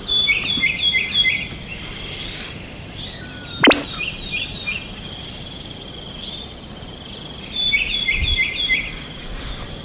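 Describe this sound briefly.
Outdoor ambience of birds chirping in short repeated calls, sometimes in quick runs of three or four, over a steady high insect drone.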